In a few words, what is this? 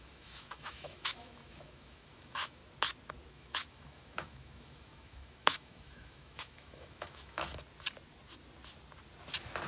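clicks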